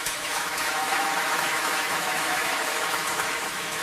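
Audience applauding: dense, steady clapping from a crowd that builds in the first second and eases slightly near the end.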